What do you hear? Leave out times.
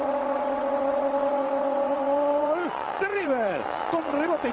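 A television commentator's drawn-out goal cry over steady crowd noise, marking a goal just scored.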